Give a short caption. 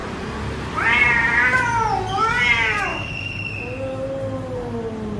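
Domestic cats meowing repeatedly.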